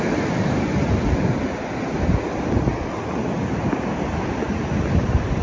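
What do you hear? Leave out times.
Ocean surf breaking on a sandy beach, the wash rising and falling in slow swells, with wind rumbling on the microphone.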